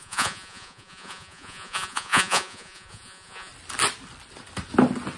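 Cardboard box and plastic packaging being handled and set down: a string of separate clacks and knocks with some rustling in between.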